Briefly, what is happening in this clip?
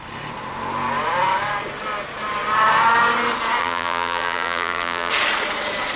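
Car engine pulling away and accelerating.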